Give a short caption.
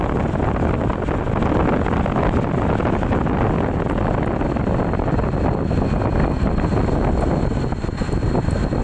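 Wind buffeting the microphone of a moving motorcycle, a steady rush over the drone of its engine and tyres on the road.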